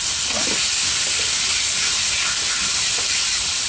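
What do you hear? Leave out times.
Thick chuck steaks sizzling and frying in butter on a thick griddle, a steady sizzle, with a few light taps of the cooking utensil on the griddle.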